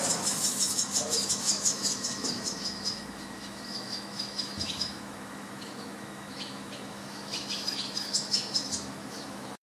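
Barn swallow nestlings giving rapid, high-pitched twittering begging calls, a dense flurry for the first few seconds, then scattered chirps, then another flurry near the end.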